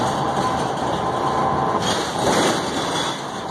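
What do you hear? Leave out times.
Steady road noise heard from inside a moving vehicle.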